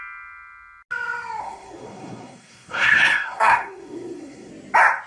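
A chime fades out over the first second. Then comes a long, falling cat meow, and a Pomeranian gives a few sharp barks, about three seconds in and again near the end.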